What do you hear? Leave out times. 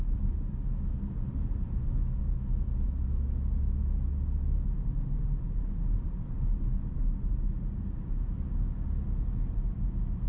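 BMW X5 on the move in traffic: a steady low engine and road rumble whose pitch steps up and down a few times as the speed changes.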